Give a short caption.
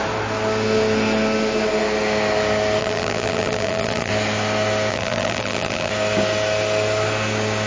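1978 VW Beetle convertible's air-cooled flat-four engine idling steadily. A few faint clicks sound over it.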